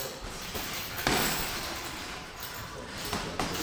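Punches landing on a heavy punching bag: a few sharp thuds, the loudest about a second in, over the steady background noise of a busy gym.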